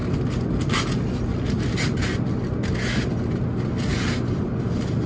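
A stack of parchment paper being torn apart by hand along its folded creases: several short papery rips and rustles about a second apart, over a steady low background hum.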